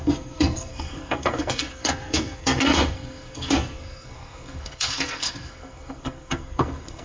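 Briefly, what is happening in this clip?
Metal hand tools and burner parts clicking, tapping and scraping on a stainless-steel gas cooktop while it is being dismantled. The clicks come irregularly.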